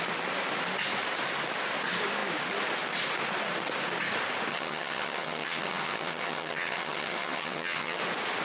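Steady rain, an even hiss with sharp drip-like ticks about once a second.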